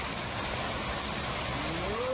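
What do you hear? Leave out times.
Steady rush of water pouring from a pool's rock waterfall and water-slide outflow.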